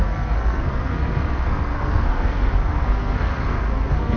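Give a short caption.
Steady outdoor background noise, a low rumble under an even hiss, with no distinct events.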